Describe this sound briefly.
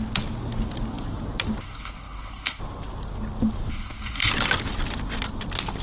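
Dry dead twigs and branches snapping by hand in a run of sharp, irregular cracks.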